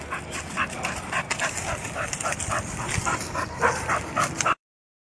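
Pit bull whining and yipping in quick short calls, several a second, cut off abruptly near the end.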